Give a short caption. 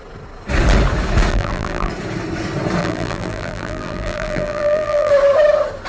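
A tractor-trailer speeding up the right shoulder past a slow-moving truck.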